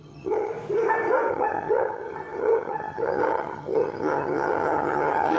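A dog barking over and over, about two barks a second, over a low steady hum; near the end a rising wash of noise comes in.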